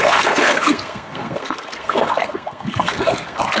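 Choppy, wind-driven lake waves lapping and splashing at the shoreline, an irregular run of small splashes, loudest in the first second.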